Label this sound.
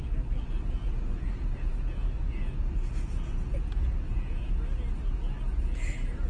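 car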